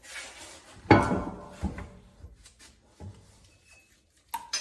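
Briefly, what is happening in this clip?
A car wheel being fitted back onto the hub: several dull thumps and knocks as the tyre and alloy wheel are lifted and seated on the studs.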